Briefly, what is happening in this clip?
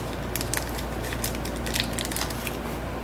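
Thin plastic bags crinkling in a stream of short crackles as small metal parts are handled and taken out of them, over a steady low hum.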